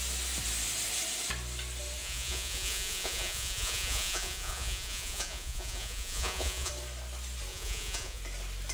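Chopped tomatoes sizzling in hot oil and spiced masala in an aluminium kadai. A metal spatula stirs them with repeated scrapes and clicks against the pan.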